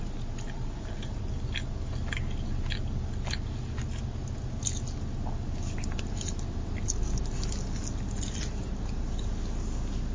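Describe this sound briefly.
A person chewing a mouthful of pita bread with hummus close to the microphone: many small crackling mouth clicks, over a steady low hum.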